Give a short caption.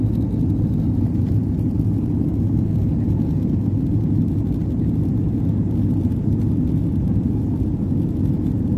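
Steady low rumble of jet engine and airflow noise inside an airliner's cabin, heard from a window seat as the plane descends on approach with its flaps extended.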